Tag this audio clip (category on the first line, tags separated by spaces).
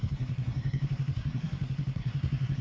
Sound effects > Other mechanisms, engines, machines
Ducati Supersport Motorcycle